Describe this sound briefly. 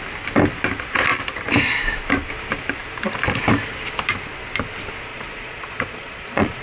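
Irregular sharp plastic clicks and taps as a HyperX memory module is pressed down into a motherboard RAM slot and its retaining latch is snapped closed.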